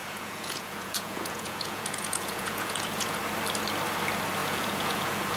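A man gulping beer from a can in one long drink, the swallows faint and soft, over a low steady hum.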